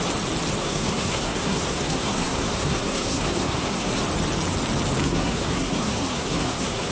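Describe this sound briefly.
Heavy rain falling steadily on a tin roof, a dense, even hiss of drops.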